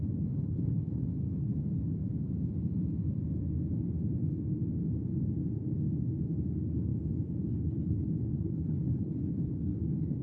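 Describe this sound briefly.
Jet airliner cabin noise during the climb after takeoff: a loud, steady low roar of the engines and rushing air, heard from inside the passenger cabin.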